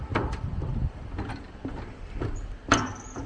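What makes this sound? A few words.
footsteps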